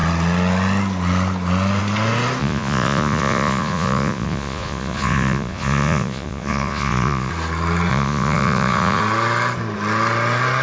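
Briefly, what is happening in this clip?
UAZ-469 off-road vehicles' engines revving up and down as they churn through deep mud, with scattered knocks.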